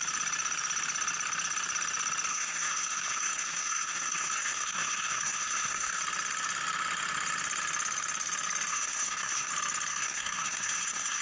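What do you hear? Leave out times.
Two-piston gamma-type Stirling engine kit running fast on its alcohol burner, its pistons, crank and flywheel making a steady high-pitched mechanical whir.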